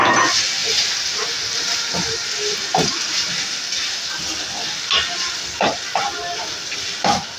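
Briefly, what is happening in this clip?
Ground beef in tomato sauce sizzling faintly in a frying pan while being stirred with a wooden spoon.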